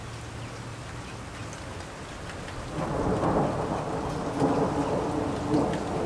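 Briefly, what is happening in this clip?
Steady rain falling.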